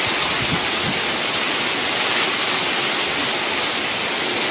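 Heavy rain pouring down steadily, a dense, even hiss with no letup.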